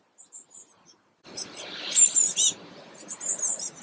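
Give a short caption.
Blue tit chicks begging from a nest box: quick series of very high, thin chirps, repeated in bursts again and again.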